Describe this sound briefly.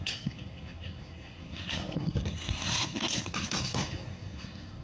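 Screwdriver and plastic parts of a Dell Inspiron laptop's underside clicking and scraping as the case is worked open. There are scattered single clicks.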